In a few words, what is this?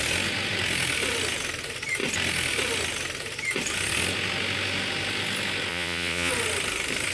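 tractor engine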